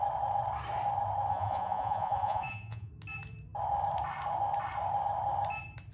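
Huina 1510 remote-control excavator's small electric gear motors whining steadily as the boom and body move, cutting out twice for about a second, with light clicks as they stop and start.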